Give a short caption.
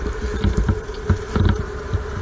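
Franklin cable skidder's diesel engine running with a steady drone.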